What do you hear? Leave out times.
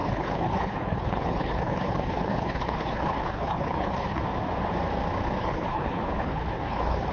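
Go-kart's small petrol engine running hard, heard from onboard the kart, its pitch drifting up and down with the throttle under a loud rushing noise.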